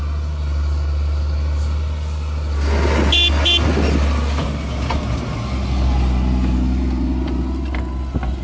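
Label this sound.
tractor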